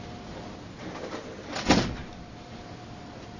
University of Colorado Boulder, Regent Drive, Boulder, CO, USA - Mac Computer Lab
Typing in the Mac lab next to a printer